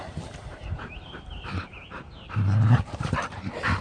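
Two dogs play-wrestling: panting and scuffling, with a short low growl about two-thirds of the way in and a brief falling whine near the end.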